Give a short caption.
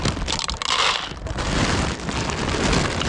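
Footsteps crunching on packed snow, with rustling close to the microphone.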